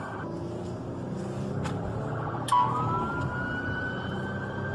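Police car siren: a fast pulsing tone cuts off about half a second in, then after a click a wail starts and rises slowly in pitch. Steady road and engine noise underneath, heard from inside a pursuing patrol car.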